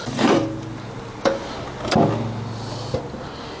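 Four separate clunks and knocks, the loudest a little after two seconds in, over a faint low hum: the fuel tank of a 1990 Kawasaki ZXR-750 being unfastened and lifted off the frame.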